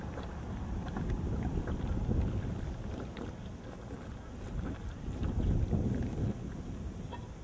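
Low rumbling wind and handling noise on the camera microphone, swelling and fading twice, with a few faint clicks.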